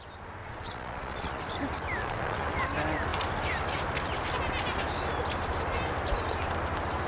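Outdoor ambience fading in from silence: a steady background hiss with scattered small bird chirps, a few clicks and brief high ringing tones about one and a half to three and a half seconds in.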